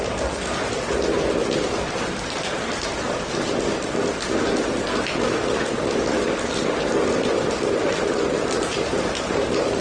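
Steady rain falling on a wet, flooded street, with many scattered sharp drop ticks over an even hiss.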